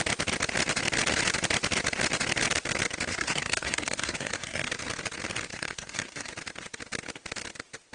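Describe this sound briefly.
A lit fuse hissing and sputtering.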